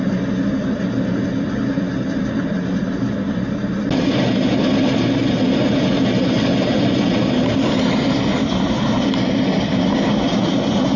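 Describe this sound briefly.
Steady storm noise of hail and rain falling into standing water.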